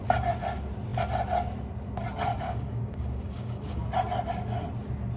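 Chef's knife sawing through a kimbap roll on a wooden cutting board: the blade rasps through the nori wrapping in four short strokes, about one slice a second with a pause before the last.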